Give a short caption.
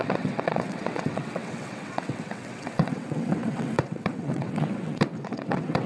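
Aerial fireworks shells bursting.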